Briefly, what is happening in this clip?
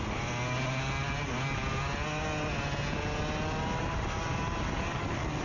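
Racing kart engine heard from the driver's seat, its pitch rising and falling over and over as it accelerates out of corners and slows into the next.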